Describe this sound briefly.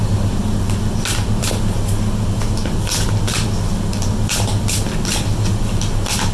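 A tarot deck being shuffled by hand.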